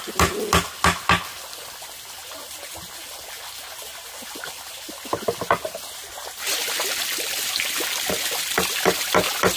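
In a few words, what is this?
hammer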